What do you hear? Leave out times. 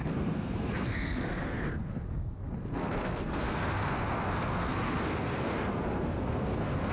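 Loud wind noise buffeting the microphone of a camera on a paraglider in flight, rising and falling unevenly in gusts.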